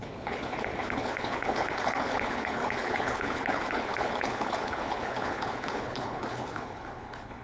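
Audience applauding, with one set of sharp, close claps at about four a second for the first few seconds; the applause dies away near the end.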